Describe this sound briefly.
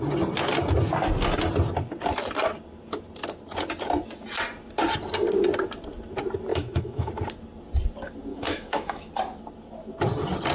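Electric sewing machine stitching a piece of Velcro onto a fabric strip.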